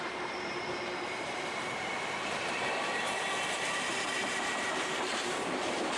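Electric train running on the tracks below: a steady whine over the rumble, growing louder about two and a half seconds in. From about halfway through, the wheels clack over the rail joints.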